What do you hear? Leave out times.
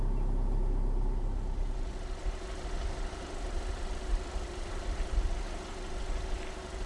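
Skoda Superb's 2.0 TDI four-cylinder turbodiesel running at low revs with a steady low hum.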